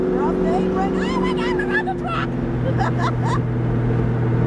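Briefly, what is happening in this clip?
1971 Pontiac Firebird's engine running steadily while lapping, heard from inside the car.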